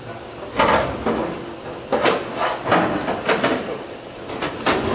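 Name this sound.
rivet gun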